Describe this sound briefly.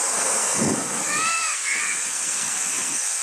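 Sea water washing and splashing against the shore with wind, under a steady high-pitched hiss.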